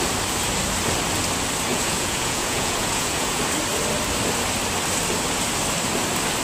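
Steady rain falling: an even, unchanging hiss.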